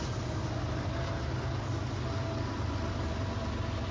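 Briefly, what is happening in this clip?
Loaded freight coal train rolling past a grade crossing: a steady, loud low rumble of the hopper cars on the rails.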